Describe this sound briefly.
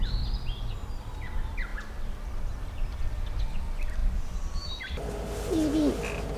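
Wild birds chirping and calling in short, scattered phrases.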